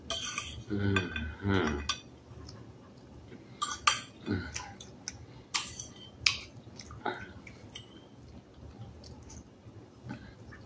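Metal fork clicking and scraping on a ceramic plate while rice and chicken are picked up and chewed, in scattered small clicks. About a second in come two short hummed voice sounds.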